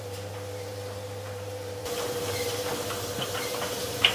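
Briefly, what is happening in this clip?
Bosch Classixx Maxx 2200 W tumble dryer running: a steady motor hum with a constant whining tone as the drum turns.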